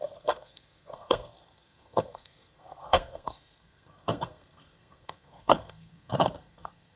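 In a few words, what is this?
scalpel scraping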